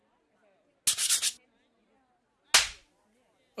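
Two short swishes in otherwise near silence: a quick flurry of swishes about a second in, then a single swish a second and a half later.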